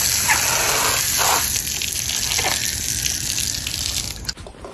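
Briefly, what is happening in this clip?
Garden hose spray nozzle jetting water onto a concrete pad, spattering over a pair of rubber slides and bare feet as they are rinsed off.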